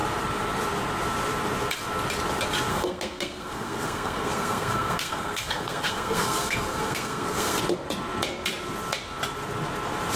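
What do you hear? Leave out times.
A metal spatula repeatedly clanks and scrapes against a steel wok as noodles are stir-fried.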